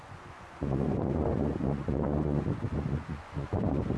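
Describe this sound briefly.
Wind buffeting a clip-on microphone in gusts. The low rumbling noise comes in two long surges.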